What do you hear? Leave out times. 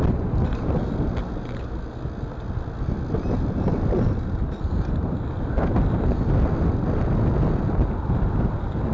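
Wind rushing over a chest-mounted camera's microphone as a bike rolls over asphalt, with tyre rumble rising and falling and a few sharp knocks.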